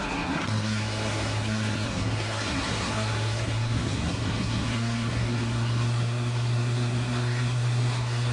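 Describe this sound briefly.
Motorboat engine running at a steady, constant speed with a low hum while towing an inflatable tube.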